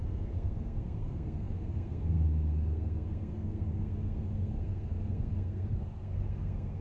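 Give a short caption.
Road and engine noise inside the cabin of a Nissan NV350 van on the move: a steady low rumble.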